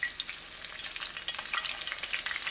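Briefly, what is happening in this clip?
Cornstarch-dusted chicken wings sizzling and crackling in hot oil in a skillet, getting louder as more pieces are dropped in one after another.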